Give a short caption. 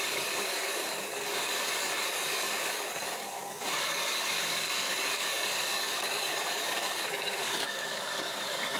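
Drill press running steadily with a hole saw cutting through a wooden plank, a constant motor hum under the rasp of the saw teeth in the wood.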